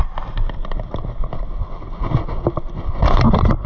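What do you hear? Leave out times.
Close-up rustling and knocking of clothing and gear against a body-worn camera as an angler kneels on a plastic floating dock to release a bass.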